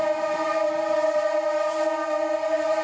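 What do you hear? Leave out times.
A grade-crossing bell dings steadily as a diesel freight train approaches.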